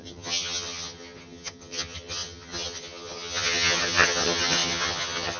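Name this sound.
footsteps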